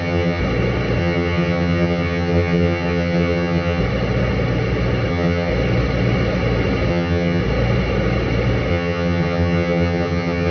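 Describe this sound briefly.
Steady low hum with a hiss over it, unchanging throughout: constant background noise.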